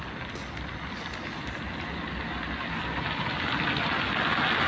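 A car approaching on the street, its engine and tyre noise growing steadily louder.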